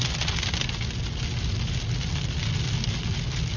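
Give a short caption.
Heavy rain falling on a car's windshield and roof, heard from inside the moving car over a steady low rumble of engine and tyres on the wet road.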